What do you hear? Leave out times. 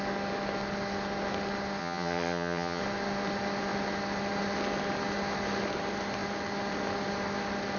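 Model aircraft's motor and propeller running at a steady, unchanging pitch, heard through the onboard camera's microphone with a rush of air noise over it.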